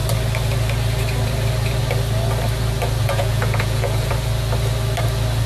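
A wooden spatula stirring a thick, cornstarch-thickened sauce in a stainless-steel saucepan: irregular light clicks and taps, over a steady low hum.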